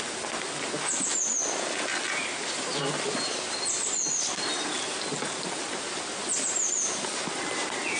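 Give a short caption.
Flat-coated retriever puppies scuffling together on bedding, with scattered rustles and clicks, small squeaks and a few low grunts.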